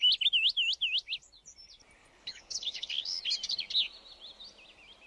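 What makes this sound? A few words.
bird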